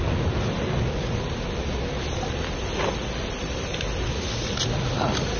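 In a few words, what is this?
impact wrench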